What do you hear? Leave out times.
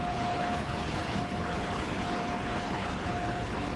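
Dense road traffic of cars and motorbikes rumbling across a railway level crossing. Over it, a steady high warning tone sounds without a break, matching the crossing signals that are flashing red.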